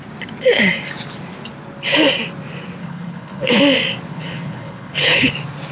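Domestic tabby cat meowing repeatedly: four short calls about a second and a half apart.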